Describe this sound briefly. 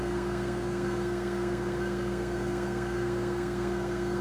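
Kitchen refrigerator running: a steady hum made of several held tones.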